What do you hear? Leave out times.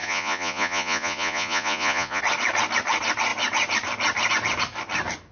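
Hacksaw blade sawing back and forth across the glass of an incandescent light bulb in rapid, rasping strokes.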